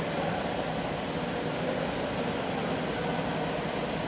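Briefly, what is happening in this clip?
Right-angle milling head on a gantry-type turning and machining center, milling steadily: a continuous machine noise with a steady high-pitched whine.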